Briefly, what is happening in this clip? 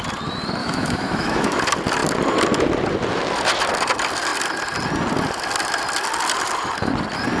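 Onboard sound of a Traxxas Fiesta ST Rally RC car driving hard on rough asphalt: a constant gritty crunch and rattle from the tyres and chassis, with a thin electric motor whine rising and falling as the throttle comes on and off.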